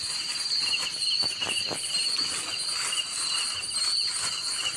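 Steady night-time chorus of crickets chirping, with a few soft clicks and rustles from footsteps in grass.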